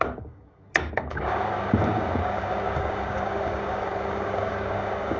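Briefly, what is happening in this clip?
A few sharp knocks.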